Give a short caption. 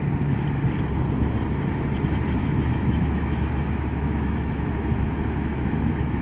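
Triumph motorcycle engine running steadily while riding, with wind rush, heard from a microphone inside the rider's helmet: a steady drone.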